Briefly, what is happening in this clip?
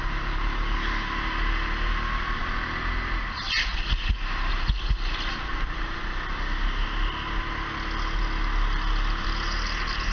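Go-kart running at speed around a track.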